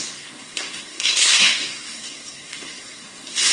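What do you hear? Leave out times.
Nylon band of a Combat Application Tourniquet being fed through its buckle and pulled around a leg.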